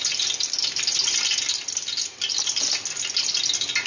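Hot vegetable oil sizzling and crackling in an aluminium pot, a dense, high-pitched hiss that dips briefly about halfway through.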